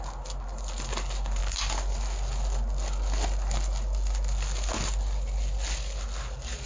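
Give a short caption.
Plastic shrink-wrap being torn open and peeled off an album, crinkling.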